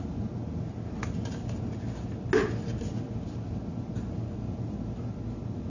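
Plastic shaker of five-spice powder being shaken and handled over a metal cooking pot: a few faint taps, then one sharp knock with a short ring a little past two seconds in, over a low steady background hum.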